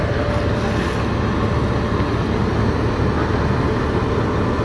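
Heavy diesel engine running steadily at a low rumble, from the machinery unloading a crawler piling rig off a lowboy trailer.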